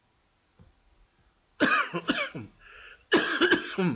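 A person coughing: two loud bouts of a few harsh coughs about a second apart, with a breath drawn in between.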